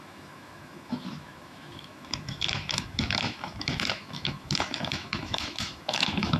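Scissors cutting open a plastic dog-food bag: a quick run of sharp snips and crinkles of the stiff packaging, starting about one and a half seconds in and stopping just before the end.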